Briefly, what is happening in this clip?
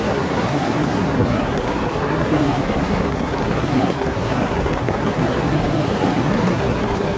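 Electric locomotive shrieking constantly: a steady, high-pitched, multi-tone whine over the rumble of the train at speed in the cab.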